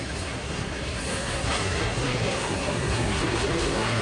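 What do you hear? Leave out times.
Intermodal freight cars loaded with shipping containers rolling steadily past: a continuous rumble and rattle of wheels, trucks and couplers.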